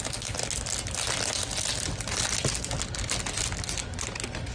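Clear plastic packaging crinkling as it is handled and pulled off a rolled diamond-painting canvas: a dense, uneven run of small crackles.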